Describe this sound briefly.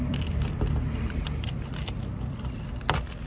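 Vinyl stencil being peeled off a vehicle's glass window by hand with a paper towel: scattered faint crackles, clicks and rustles.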